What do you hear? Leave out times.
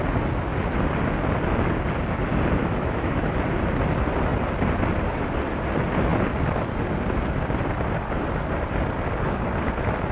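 Steady wind rush over the microphone of a Honda CB500F motorcycle cruising at road speed, with the engine and tyre noise blended underneath.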